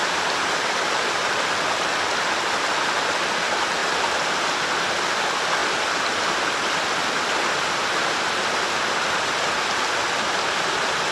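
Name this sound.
stream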